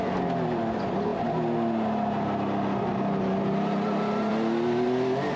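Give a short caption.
Porsche 993 race car's air-cooled flat-six at full effort on track, heard from inside the cockpit. The revs climb and fall over and over as the car accelerates, brakes and changes gear, with several sharp drops in pitch at the shifts.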